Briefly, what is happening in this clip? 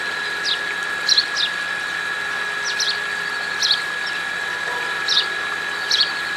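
Small birds chirping.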